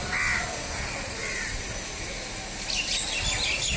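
Birds calling over a low steady rumble of outdoor background noise: a short harsh call about half a second in and a fainter one a second later, then a run of quick high chirps near the end.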